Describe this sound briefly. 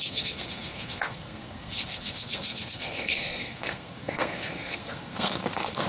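Hands rubbing quickly back and forth, rolling modelling clay between the palms into a thin strand, in three spells of rapid strokes.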